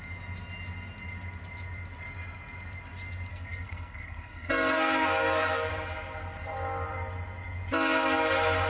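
Approaching VIA Rail passenger locomotive sounding its multi-note air horn: a loud blast starting a little before halfway that fades out, a softer short one, then another loud blast near the end. The locomotive's diesel engine hums steadily underneath.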